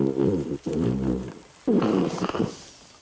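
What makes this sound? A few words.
laughter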